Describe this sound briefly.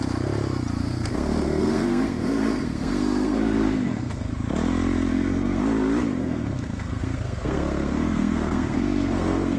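Enduro dirt bike engine revving up and down over and over as the bike is ridden hard along a tight trail, heard close up from the rider's helmet.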